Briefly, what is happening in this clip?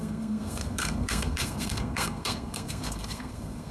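Tarot cards being shuffled by hand.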